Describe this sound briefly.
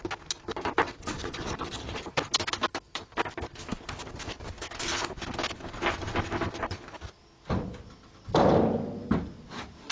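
Hand screwdriver working old sheet-metal screws out of a steel hardtop's frame: a rapid run of small metallic clicks and scraping.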